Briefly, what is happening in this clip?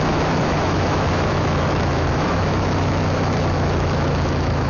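Motorcycle engine running at a steady cruise under heavy wind rush on the microphone.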